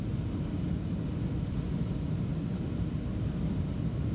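Boeing 737-800 cabin noise on final approach with flaps down: a steady low rumble of airflow and the CFM56-7B engines, heard through the fuselage beside the wing.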